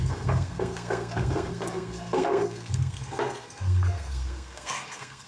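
Chopped onion, garlic and green chilli sizzling in hot oil in a kadhai, with a few short knocks.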